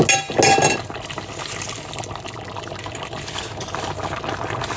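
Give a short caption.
Thick tomato stew bubbling as it simmers in a cast-iron Dutch oven.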